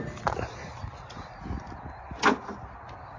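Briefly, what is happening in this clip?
Hood of a 1997 Honda Odyssey being opened.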